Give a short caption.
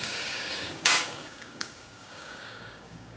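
Clicks and soft rustling from a syringe being handled and prepared in gloved hands.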